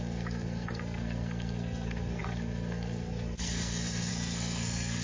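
Flour-dredged cottonmouth frying in hot oil in a pan: scattered crackles and pops at first. Then, about three and a half seconds in, it switches suddenly to a louder, steady sizzle.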